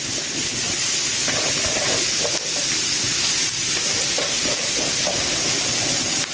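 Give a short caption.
Hot oil with onion, garlic and curry sizzling steadily in a frying pan as shredded cabbage is tipped in on top.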